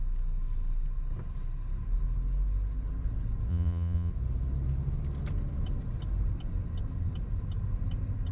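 Road and engine noise inside a moving car's cabin, a steady low rumble. In the second half, the turn-signal indicator ticks about three times a second.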